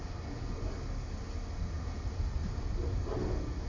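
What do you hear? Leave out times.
Steady low rumble of heavy machinery at a scrap yard, with a few sharp metal knocks from scrap motors being handled.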